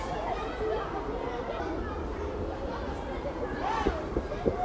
Sounds of the Steiner school. Children are playing, quite far, in the woods.
Court-St.-Étienne, Belgium, 18 September 2015